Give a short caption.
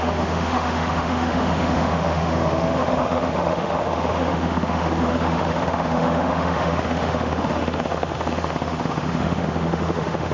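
NH90 military helicopter hovering close by, with a steady rotor beat and turbine whine.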